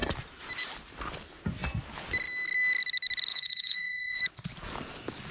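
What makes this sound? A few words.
pinpointer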